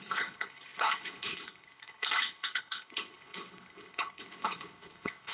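Irregular metallic clinks and wooden knocks as a wooden board is fitted against a metal lathe chuck and the chuck key is handled. They come thick in the first half and thin out towards the end.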